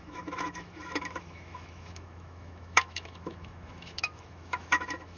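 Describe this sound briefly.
A cloth rag rubbing and scuffing around rubber hoses and wiring in a truck's engine bay, with scattered light clicks and knocks from hand and rag against plastic and metal parts.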